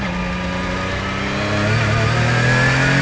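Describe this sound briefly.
Radical RXC track car's engine heard from the open cockpit at speed, climbing in pitch gear by gear with quick upshifts.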